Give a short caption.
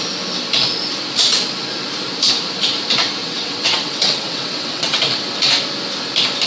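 Computer keyboard being typed on.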